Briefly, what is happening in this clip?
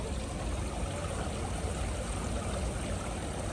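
Water spilling over the rim of a granite fountain pool and running down its stone face: a steady wash of running water.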